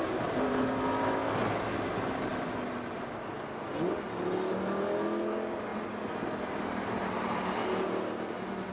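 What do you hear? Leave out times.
Lamborghini Gallardo's V10 engine pulling hard through the gears, heard from inside the cabin: the pitch climbs, drops at each upshift and climbs again, several times over.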